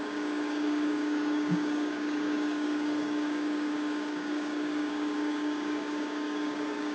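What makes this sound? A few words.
machinery hum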